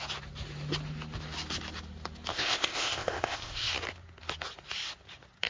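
Rustling and handling noise with scattered light clicks, over a low steady hum that fades out about three and a half seconds in.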